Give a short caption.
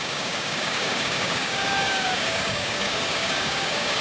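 Steady rushing of water spilling over a mostly frozen waterfall into the creek below.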